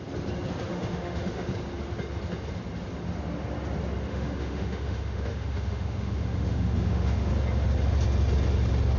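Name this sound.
train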